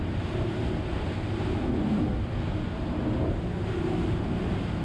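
Boat running at cruising speed on open sea: a steady drone of engine, rushing water and wind on the microphone.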